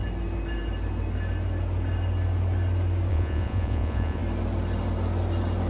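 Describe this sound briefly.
Diesel commuter-rail locomotive running with a steady, loud low drone.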